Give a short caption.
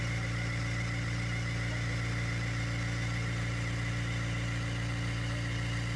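Volvo EC55B mini excavator's diesel engine running steadily, with a steady high whine over it and a few small rises and dips in level.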